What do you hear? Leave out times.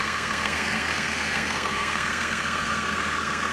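Cummins ISC diesel engine of a Blue Bird CS transit bus idling steadily, heard close behind the bus, with a steady high whine over it through most of the stretch.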